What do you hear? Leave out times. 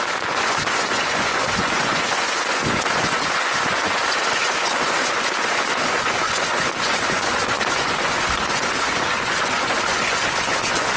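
Water pouring from bamboo pipes and splashing steadily into shallow pond pools, with a few soft thumps along the way.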